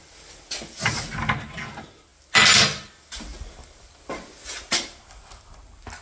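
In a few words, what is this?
cordless driver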